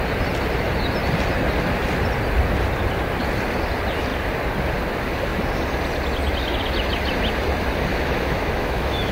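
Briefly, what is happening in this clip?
Steady outdoor ambience: an even, constant rush of noise, heaviest in the lows, with a few faint high bird chirps now and then.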